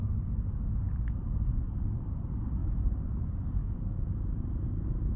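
Crickets chirping in a steady high pulsing, about six pulses a second, over a low rumbling noise.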